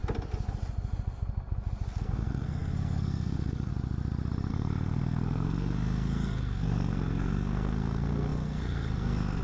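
Indian Chieftain Dark Horse's Thunderstroke V-twin idling with a pulsing beat, then pulling away about two seconds in and accelerating through the gears. The engine note climbs, drops at a gear change, and climbs again.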